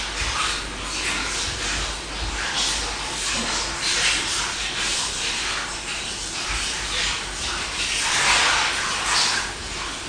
Poznan, Mateckiego Street - dish washing
dish washing, recorded from an other room.